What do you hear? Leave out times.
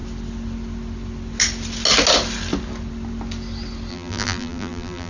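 Scattered handling noises as vinyl stripe decals are pressed onto a plastic football helmet shell by hand: short clicks, taps and crinkles of decal backing.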